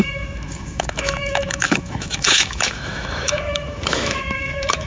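A dog giving long, steady-pitched whining cries, several times over, with sharp clicks and knocks of handling noise on top, the loudest about two and a half seconds in.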